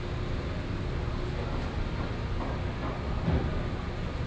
忠孝黃昏市場, Zhongli Dist. - walking through the traditional market
Traditional market, traffic sound
Zhongli District, Taoyuan City, Taiwan, 1 August